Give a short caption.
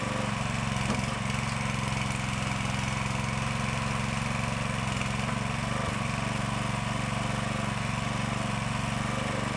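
Small gasoline engine of a DR towable backhoe running steadily, driving the hydraulics as the bucket digs out around a small tree.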